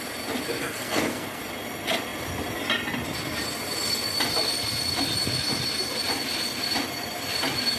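Bench drill press running with a steady high whine as its bit cuts into a cast-iron brake disc, with scattered knocks and clinks as the disc is handled and swapped on the table.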